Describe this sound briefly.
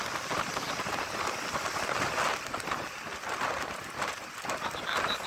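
Wind rushing over a microphone held outside the window of a moving bus, over the rush of traffic on a wet road, with frequent louder gusts.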